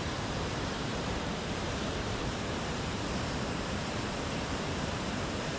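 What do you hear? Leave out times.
Water rushing over a river weir: a steady, loud roar of falling water.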